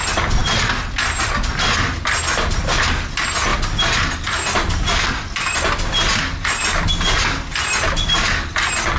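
Wooden handloom with a jacquard card attachment at work: a steady rhythm of clacks, about two a second, with a short high squeak about once a second.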